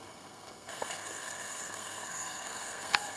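A camcorder's zoom motor whines steadily at a high pitch for about two and a half seconds, starting just over half a second in. A sharp click comes shortly before it stops.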